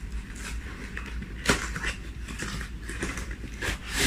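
Rustling and scraping of a cardboard box and its packaging being opened by hand, in scattered short rustles that are loudest near the end.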